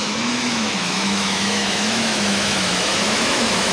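A turbocharged International 1066 pulling tractor's engine runs at full throttle under the load of the sled. Its pitch wavers up and down a few times before settling steadier near the end.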